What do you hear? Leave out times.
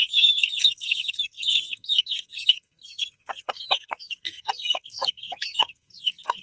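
A brood of Aseel chicks peeping continuously in rapid, high chirps.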